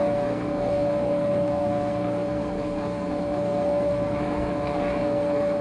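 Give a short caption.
A tube CB radio receiver's speaker putting out a steady hum of several tones over hiss on an open channel between transmissions, which the operator puts down to local interference.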